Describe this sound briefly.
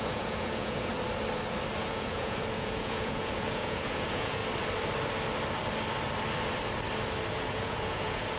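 Combine harvester and tractor-drawn chaser bin at work harvesting wheat.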